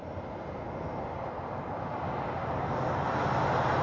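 A road vehicle approaching, its engine and road noise growing steadily louder.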